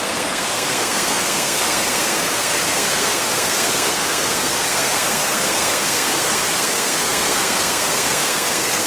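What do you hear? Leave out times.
Waterfall with a drop of over 20 m, falling down a rock cliff.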